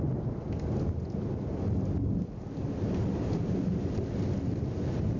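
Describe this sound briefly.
Thunder rumbling over rain.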